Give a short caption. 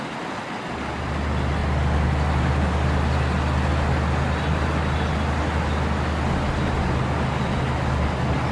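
Steady rushing of river rapids.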